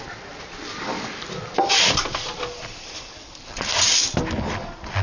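Dry feed grain poured from a scoop into a galvanized metal tub, heard as three short rattling hisses. A sharp knock comes just before the first pour, about one and a half seconds in.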